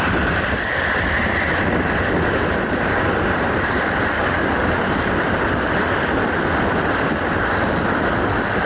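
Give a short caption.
Passenger train running at speed, heard from an open carriage window: a steady rush of wind mixed with the rumble of wheels on the rails.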